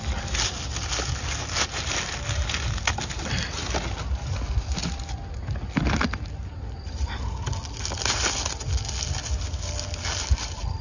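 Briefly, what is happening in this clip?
Charred, dry corn husks being torn and peeled off roasted cobs by hand: repeated crackling and rustling tears.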